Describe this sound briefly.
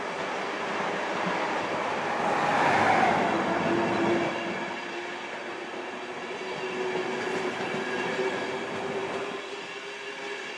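LNER InterCity 225 train, Mark 4 coaches with a Class 91 electric locomotive at the rear, passing close by. Its wheels roll and click over the rail joints under a steady whining hum.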